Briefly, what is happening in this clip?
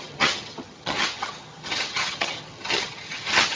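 Leaves and branches rustling in a tree as macaques shift about.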